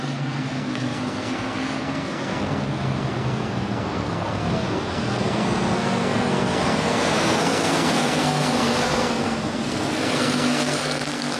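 A pack of factory stock dirt-track race cars running at speed, several engines at once. The sound swells to its loudest about two-thirds of the way through, then eases off.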